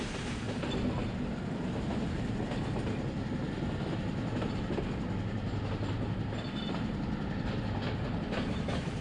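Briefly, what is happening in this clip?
Passenger train running along the track, heard from an open coach window: a steady rumble and rattle of the coaches, with repeated wheel clicks over the rails and a steady low drone underneath.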